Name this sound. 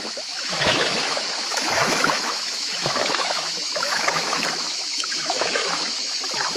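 kayak paddle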